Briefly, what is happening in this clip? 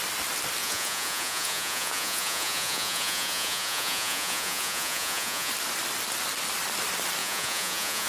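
Steady rain, an even hiss with no breaks, used as the masking track of a subliminal.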